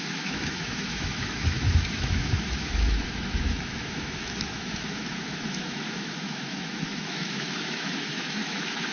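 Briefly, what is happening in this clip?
Shallow river running fast over rocks, a steady rushing and babbling of water.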